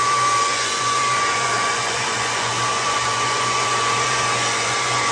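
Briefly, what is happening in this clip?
Handheld hair dryer blowing at close range.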